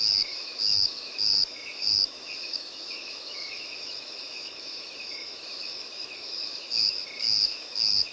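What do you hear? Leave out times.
Night chorus of crickets and other insects with a steady high trill.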